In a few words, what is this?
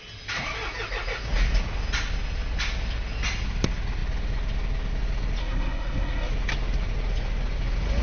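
diesel engine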